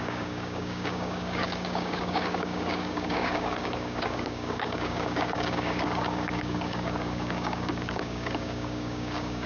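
Irregular small crackles and sharp ticks from a pile of paper and small twig kindling being handled and starting to burn, with one louder snap late on.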